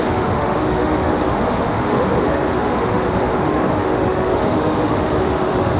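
Water treatment plant machinery running with a steady, loud hum and rushing noise that holds constant throughout, with a couple of fixed low tones.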